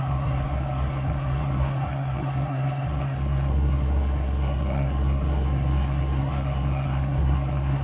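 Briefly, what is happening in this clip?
Daewoo 75V compact excavator's diesel engine running steadily under load as the arm and bucket dig soil, a continuous low drone with a few higher steady tones above it.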